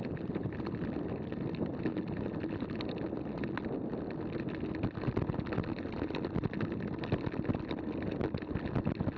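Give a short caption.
Steady wind rushing and buffeting on a moving action camera's microphone, with scattered small knocks and rattles.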